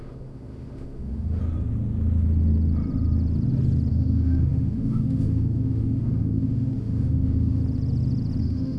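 A deep, low rumble swells in about a second in and holds, pulsing unevenly. Above it are short bird chirps and a rapid high trill.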